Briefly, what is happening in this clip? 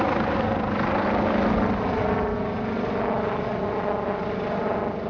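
Japan Coast Guard helicopter running overhead: dense, steady rotor and engine noise with a thin high whine.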